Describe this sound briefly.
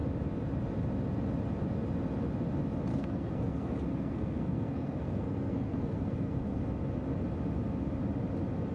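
Airbus A319 jet engines and rushing air heard from inside the cabin during the climb after takeoff: a steady deep rumble with a faint even hum over it.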